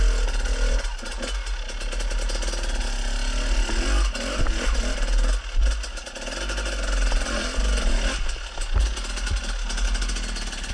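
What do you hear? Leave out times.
Enduro motorcycle engine revving up and down in bursts while climbing a rocky gully, with several sharp knocks as the bike strikes rocks and a heavy low rumble on the on-board microphone.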